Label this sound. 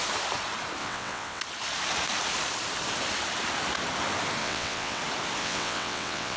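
ocean waves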